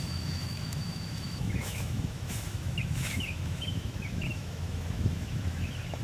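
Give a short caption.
Woodland birds chirping over a low steady rumble.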